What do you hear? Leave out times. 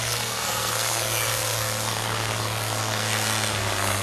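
Pulling tractor's diesel engine running flat out under load with a steady high note.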